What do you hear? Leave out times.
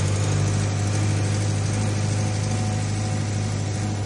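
A heavy engine running with a deep, steady drone. Its revs shift a few times.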